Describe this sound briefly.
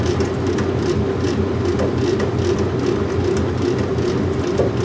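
Washing machine running: a steady, even rumble and hum with a few faint ticks.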